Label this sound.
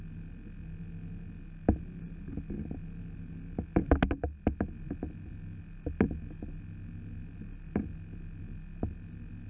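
kayak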